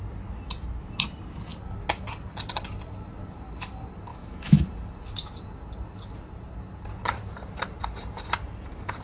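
Fishing reel parts clicking and tapping as they are handled and fitted together by hand, in irregular small clicks, with one louder knock about halfway through.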